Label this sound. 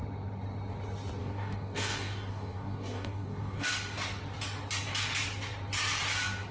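handling noise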